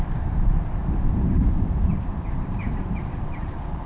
Soundscapes > Urban
Thunderstorm in Leicestershire, England.